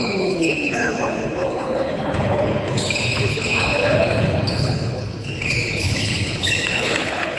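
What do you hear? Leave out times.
A basketball bouncing on a hardwood gym floor during play.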